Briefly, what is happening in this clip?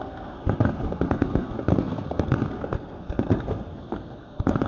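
Aerial fireworks shells bursting in quick succession: a dense run of sharp bangs and crackles.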